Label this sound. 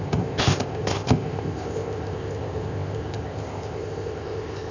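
appliance hum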